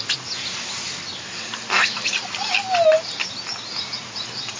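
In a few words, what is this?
child voice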